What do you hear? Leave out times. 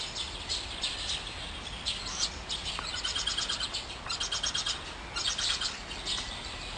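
Owl chicks in a nest box giving many short, high-pitched chirping calls while an adult owl feeds them: begging calls for food.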